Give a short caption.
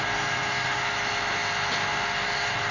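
Pressure washer running steadily: a small motor's whine with the hiss of its water jet spraying through the fins of a car air-conditioning evaporator coil to wash the dirt out.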